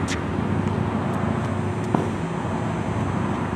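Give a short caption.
Steady outdoor background noise of the kind heard near city traffic, with a few faint clicks scattered through it.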